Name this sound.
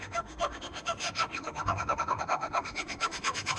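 metal file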